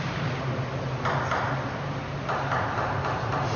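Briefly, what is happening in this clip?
Table tennis ball clicking off the bats and the table during a serve and rally.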